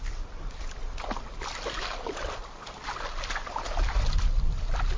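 Shallow river water splashing and sloshing as hands wash in it at the edge, in a run of short, irregular splashes. A low rumble comes in near the end.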